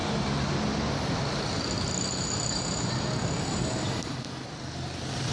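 Busy city street traffic: a steady mix of engines from jeepneys, motorcycles and cars, over a low engine drone. A faint high tone sounds through the middle, and the traffic dips briefly about four seconds in before building again.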